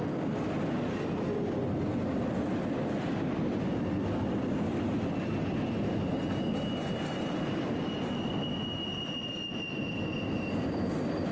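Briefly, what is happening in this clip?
Freight train of loaded container well cars rolling past close by: a steady loud rumble and clatter of steel wheels on rail.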